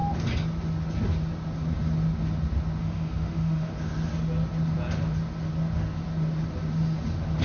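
Interior of a city bus on the move: a steady low drivetrain hum and road rumble, with scattered rattles and clicks from the cabin. A short beep sounds near the start.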